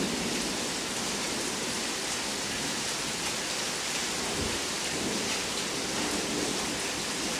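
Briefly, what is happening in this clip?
Steady rain falling during a thunderstorm.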